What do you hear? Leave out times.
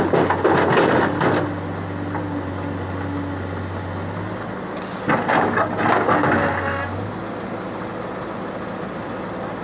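Diesel engine of a Case backhoe loader running steadily, with four bursts of clattering rocks as the bucket scrapes up and dumps stones into a tractor trailer.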